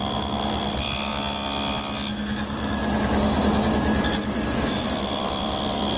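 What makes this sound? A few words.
table saw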